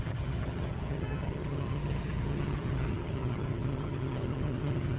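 Steady rush of wind and road noise from riding a motorcycle, with the engine's low hum underneath, which grows stronger a little past halfway.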